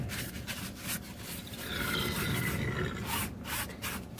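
Rubbing and rustling handling noise from someone moving things around inside a vehicle cab, with several short clicks and knocks, a few of them close together about three and a half seconds in.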